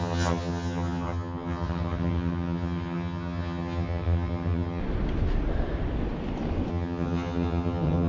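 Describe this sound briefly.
Wind buffeting the microphone.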